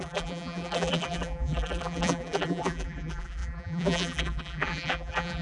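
Irregular taps, clicks and knocks of a just-caught whiting and fishing gear being handled on a kayak, over a low steady rumble.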